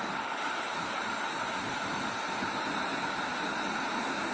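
Handheld electric heat gun running, its fan blowing hot air with a steady, even hiss. It is heating HDPE plastic around a hole, and the filler stick, ahead of welding.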